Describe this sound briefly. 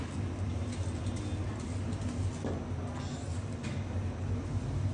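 Steady low hum of bakery machinery, with a few light knocks and taps as dough is pressed and patted out on a seeded metal tray.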